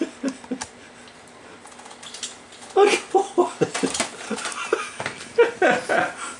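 A person laughing in short repeated bursts: a brief run at the start, then a longer bout of laughter from about three seconds in.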